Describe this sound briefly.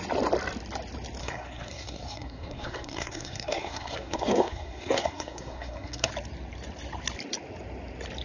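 Water pouring and trickling steadily.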